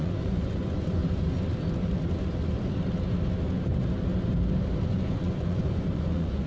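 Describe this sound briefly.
Inside a car's cabin while driving in traffic on a wet road: a steady low rumble of engine and tyres, with a faint steady hum.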